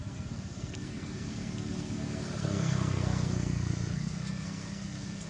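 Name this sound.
vehicle engine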